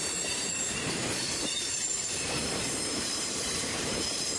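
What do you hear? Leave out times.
Freight train boxcars and tank cars rolling past close by: a loud, steady rumble of steel wheels on rail, with high-pitched wheel squeal riding over it.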